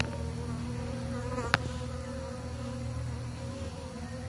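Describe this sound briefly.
Bees buzzing around the flowers: a steady, slightly wavering wing hum over a low steady hum.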